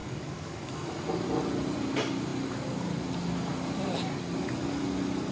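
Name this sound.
engine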